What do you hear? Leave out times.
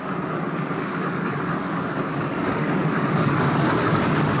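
Steam-hauled train passing close by.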